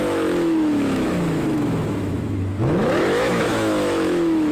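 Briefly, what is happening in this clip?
BMW E39 M5's S62 V8 through a muffler-delete exhaust on the stock tune, idling just after start-up as its revs settle.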